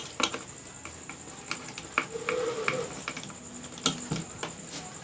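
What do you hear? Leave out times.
Small screwdriver tightening terminal screws on an electrical switch and socket board: scattered light clicks and scrapes of metal on plastic.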